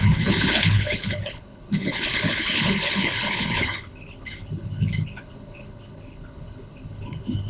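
Industrial lockstitch sewing machine running in three bursts of stitching. The first two follow each other with only a brief break, then there is a pause of about four seconds before the machine runs again near the end.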